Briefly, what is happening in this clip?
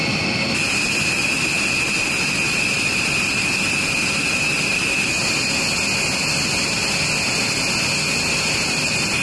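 A B-1B Lancer's General Electric F101 turbofan engines running on the ground: a steady high-pitched whine over a broad rush of noise, its tone shifting slightly a few times.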